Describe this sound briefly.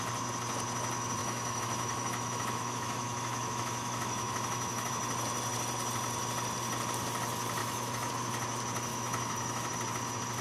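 A few scattered clicks and knocks of metal being handled.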